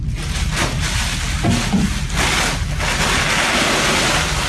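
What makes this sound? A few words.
plastic bag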